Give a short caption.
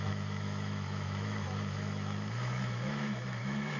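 Ferrari LaFerrari's V12 engine idling steadily.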